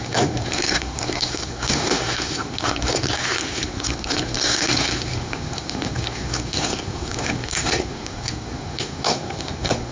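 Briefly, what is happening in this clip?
Hands squishing and stretching glossy slime mixed with sequins and beads.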